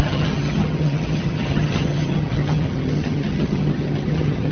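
A New York City 4 train subway car running along elevated track, heard from inside the car: a steady low rumble of steel wheels on the rails.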